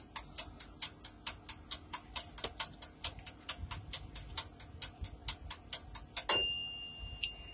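Dash mini toaster oven's mechanical wind-up timer ticking rapidly and evenly, about four ticks a second, then its bell dings once about six seconds in and rings briefly: the timer has run out and the cooking time is up.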